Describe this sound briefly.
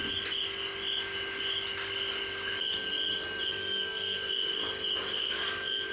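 Insect chirping in a rapid, steady pulsing trill, over a steady low hum.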